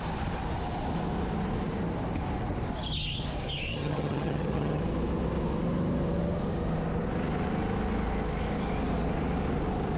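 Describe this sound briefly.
SR5 200cc go-kart engine running hard around a track, its pitch rising under acceleration and dropping as it slows, over and over.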